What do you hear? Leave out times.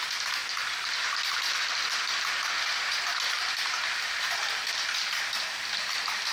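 An H0 model freight train hauled by a Piko Vectron BR 193 model locomotive, rolling along the track. Its metal wheels make a steady hissing rumble on the rails, with many sharp clicks over rail joints and points.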